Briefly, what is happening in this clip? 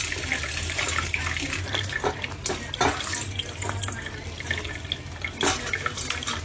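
Kitchen tap running steadily into a stainless steel colander in a sink, the water splashing as budgerigars bathe and flutter in it, with scattered small sharp splashes and clicks.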